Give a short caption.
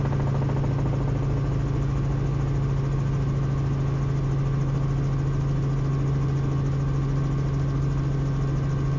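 Helicopter in steady flight: its turbine engine and rotors make a loud, even drone over a strong low hum.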